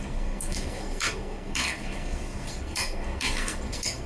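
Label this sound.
cutlery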